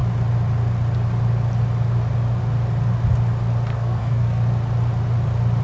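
A steady low hum over faint background hiss, unchanging throughout.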